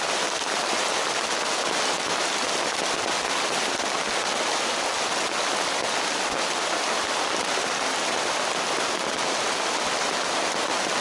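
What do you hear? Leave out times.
Steady rain falling on forest leaves, with many separate drops ticking.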